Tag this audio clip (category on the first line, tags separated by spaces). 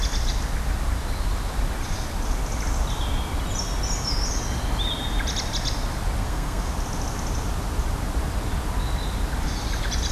Soundscapes > Nature
field-recording weather-data phenological-recording data-to-sound natural-soundscape raspberry-pi modified-soundscape alice-holt-forest soundscape Dendrophone nature artistic-intervention sound-installation